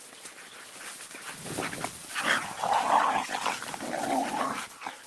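Lurchers play-fighting, growling and scuffling at each other, starting about one and a half seconds in.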